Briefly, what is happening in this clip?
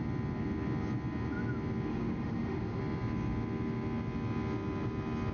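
Boeing 737-800's CFM56-7B turbofan engines at takeoff thrust, heard inside the cabin over the wing as the jet rolls, lifts off and climbs: a steady deep rumble with a set of steady high fan tones above it.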